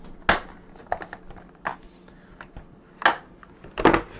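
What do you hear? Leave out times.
Irregular clicks and taps of hard plastic as small figures are pushed into the compartments of a plastic collector case and the case is handled.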